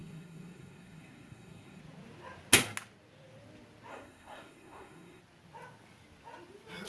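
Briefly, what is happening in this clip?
A single shot from a B12 air rifle in 4.5 mm calibre, firing a Snipe pellet.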